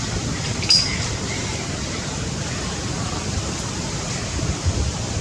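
Steady rushing, mostly low, like wind buffeting the microphone outdoors, with one short high chirp about half a second in. Right at the end a macaque's call begins.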